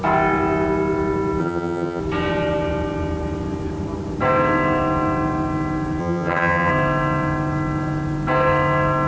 Sedanstraße, Regensburg, Deutschland - Mitternacht in Regensburg
Mitternachtsgeläut der St. Cäcilia Kirche im Ostenviertel in Regensburg.
Oberpfalz, Bayern, Deutschland, 28 December